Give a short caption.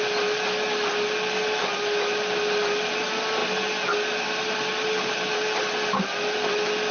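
Optimum G2.6 high-speed blender running on its smoothie program through a thick, creamy mixture: a steady motor whine with a couple of sharp knocks.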